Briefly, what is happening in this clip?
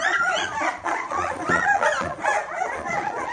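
A litter of two-week-old Bernese Mountain Dog puppies whimpering and squeaking, many thin, wavering cries overlapping without a break.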